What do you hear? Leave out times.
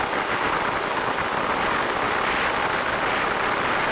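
Volantex Ranger 1600 electric RC plane in flight, heard through its onboard action camera.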